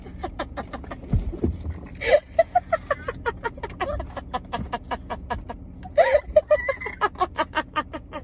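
Two women laughing hysterically: fast, breathy pulses of laughter with high squeals breaking through, and a low thump about one and a half seconds in.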